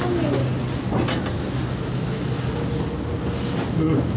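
A cricket trilling continuously on one high note, with a light knock about a second in.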